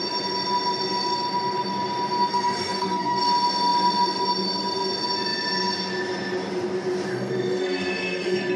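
Oil-train tank cars rolling past, their wheels squealing in several steady high tones over a rumble. The tones shift about two-thirds of the way through as different wheels pass.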